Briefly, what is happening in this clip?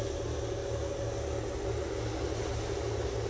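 Boat engine running with a steady low drone and a constant hum, with a hiss of water or wind over it.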